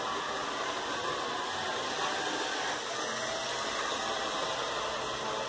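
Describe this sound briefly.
Model freight train running on the layout's track: a steady whirring rush of the locomotive's motor and the wagons' wheels rolling on the rails.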